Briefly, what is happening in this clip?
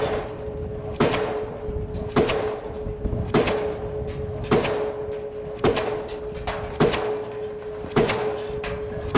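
Diesel pile hammer in swinging leads driving a steel H-beam batter pile.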